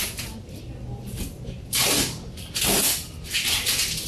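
Masking tape being peeled off a wall in several short tearing pulls, the two loudest about two and three seconds in.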